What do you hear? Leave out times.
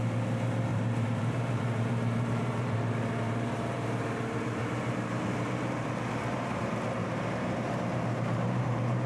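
Massey Ferguson 2640 tractor's diesel engine running steadily under load, driving a Kidd single-chop forage harvester that chops grass and blows it into a silage trailer.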